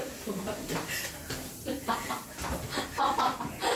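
Indistinct students' voices in a classroom, short broken bursts of chatter and cackling laughter.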